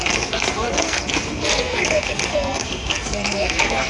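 Babble of many overlapping voices talking and calling at once, with no single speaker standing out, over a steady low rumble.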